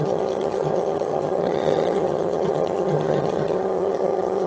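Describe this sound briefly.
Steady scraping and rubbing of a hand tool on the edge of an aluminium engine block as deposits are cleaned off, over a constant hum.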